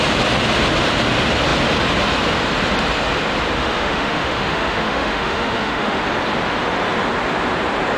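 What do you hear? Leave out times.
Train crossing the railway bridge, a steady rushing rumble.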